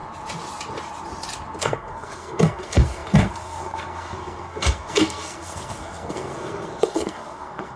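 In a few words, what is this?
clicks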